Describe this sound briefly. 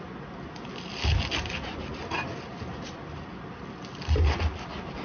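Kitchen knife cutting through bunches of fresh spinach on a wooden cutting board.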